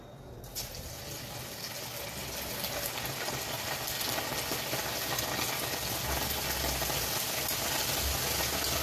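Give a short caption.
Pieces of seasoned beef sizzling as they fry in hot oil in a metal pan.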